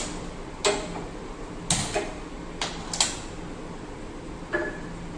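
Gas stove burner's ignition clicking as the knob is turned to light it: sharp clicks about a second apart, several in quick pairs.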